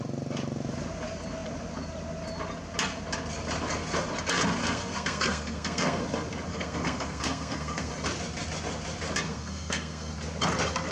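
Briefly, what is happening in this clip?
Komatsu PC200 excavator's diesel engine running.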